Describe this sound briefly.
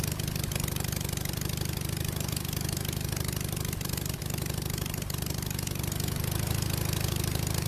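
A hand-propped 37 hp half-VW airplane engine, an air-cooled two-cylinder opposed engine turning a wooden propeller, starts up. A couple of sharp clicks come first.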